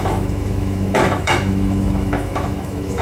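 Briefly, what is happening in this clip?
Wooden spatula knocking and scraping against a frying pan and a plate as pasta is served: a few light, irregular knocks.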